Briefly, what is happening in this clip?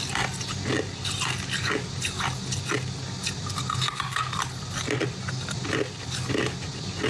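Ice being chewed and crunched close to the microphone: a dense run of crackling crunches over a steady low hum.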